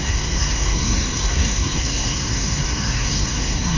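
Freight train's boxcars rolling past on steel wheels over the rails: a steady rumble and rush with thin high squeals coming and going over it.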